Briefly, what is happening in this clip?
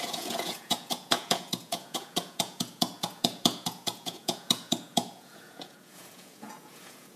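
Wooden pestle pounding cumin seeds in a wooden mortar.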